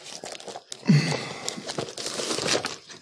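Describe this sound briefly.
Rustling and handling noises.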